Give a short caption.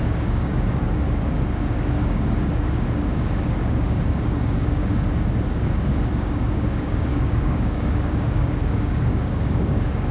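Car ferry's engines running steadily, heard on board as a deep, even rumble with a steady hum.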